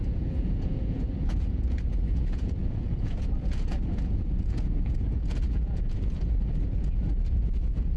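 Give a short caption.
Loud, steady low rumble of an airliner cabin heard from a window seat over the wing.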